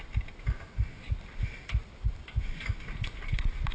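Metal full-height turnstile being pushed round by hand, with two sharp clicks near the end, over a run of low dull thumps about three a second.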